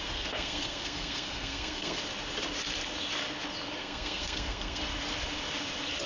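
A cloth wiping the glass side panel of a PC case, rubbing with a few short squeaks and clicks scattered through, over a faint steady hum.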